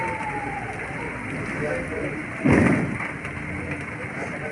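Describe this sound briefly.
Steady rain hiss over an outdoor parade ground, with distant indistinct voices.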